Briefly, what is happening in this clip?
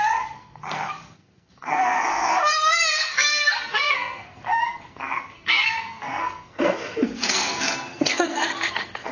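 Dogs whining and yipping in a run of high, wavering calls.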